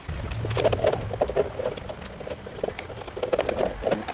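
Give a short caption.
Scattered clicks and knocks of PVC drain fittings and rubber pipe couplings being handled and pushed together.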